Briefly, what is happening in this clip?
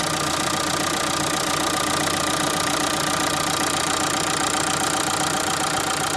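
Renault Captur's 1.5 dCi 90 four-cylinder common-rail turbodiesel idling steadily, heard close up in the engine bay: an even diesel injection tick that runs smooth and fairly quiet, from its newer injection system.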